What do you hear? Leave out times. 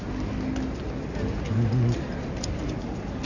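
Outdoor ambience while walking: a steady low rumble of wind on the microphone, with short bursts of indistinct voices and scattered light clicks and taps.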